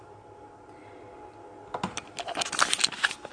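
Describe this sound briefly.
A quiet steady low hum.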